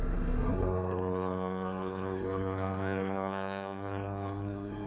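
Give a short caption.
Piaggio P.149D trainer's piston engine running steadily at high power, heard from on board the aircraft.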